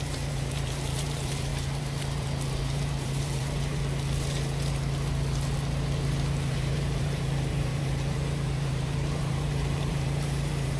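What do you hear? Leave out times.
Pressure-washing rig running steadily, its engine and pump hum under the hiss and splash of the water spray rinsing down a wall and windows.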